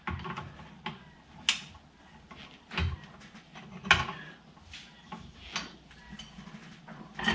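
Ratchet wrench clicking irregularly as a flywheel bolt is tightened to torque, with a few short metallic clicks of the tool on the bolts.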